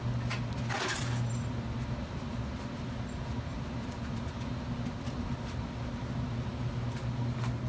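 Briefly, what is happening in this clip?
TIG welding on a steel post over a steady low hum.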